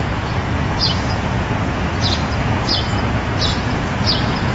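A bird chirping faintly: about six short, high chirps, each dropping slightly in pitch, over a low steady background rumble.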